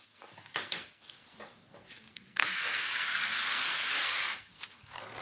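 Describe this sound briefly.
An opened laptop being handled and turned around on a wooden desk. Light clicks and knocks from handling.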